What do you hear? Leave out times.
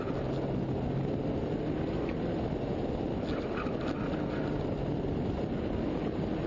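Daihatsu Charade engine revving up and easing off again and again as the car is driven hard, buried in heavy wind rush on a camera mounted outside the car.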